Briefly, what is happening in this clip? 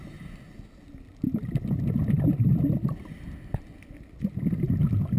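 Scuba diver breathing through a regulator underwater.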